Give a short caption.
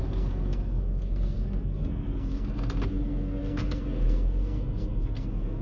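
Steady low rumble inside the cabin of a BMW X5 xDrive50i driving slowly, from its twin-turbo V8 and the tyres, with a few faint clicks.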